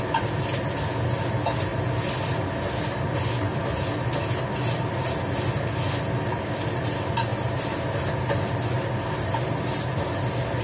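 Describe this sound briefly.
Egg and chopped scallion frying in a pan, with a spatula stirring and now and then tapping the pan in a few sharp ticks, over a steady low hum.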